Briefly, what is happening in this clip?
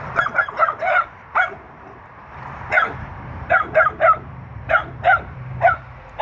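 Bulldog barking in short, sharp barks.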